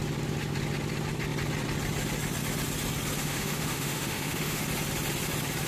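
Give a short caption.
Band sawmill running steadily, its engine drone under the hiss of the band blade sawing through a log lengthwise.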